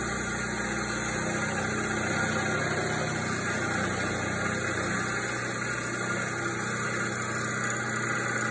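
Milling machine running steadily as its cutter mills the face of a cast-iron Fairbanks Morse engine cylinder head, a continuous motor hum mixed with cutting noise; a low rumble underneath drops away about one and a half seconds in.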